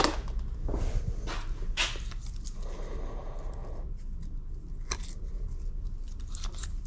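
Light handling of small metal tools on a workbench: scattered clicks and taps over a low steady hum.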